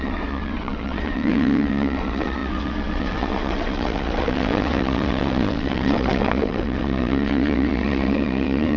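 Motorcycle engine running steadily under way on a rough, unpaved stretch, its pitch wavering slightly with the throttle, with a few knocks from bumps around the middle.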